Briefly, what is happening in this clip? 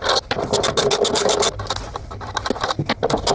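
Ratchet wrench with a 10 mm socket clicking rapidly as it unscrews the bolts that hold the stator of a direct-drive washing-machine motor.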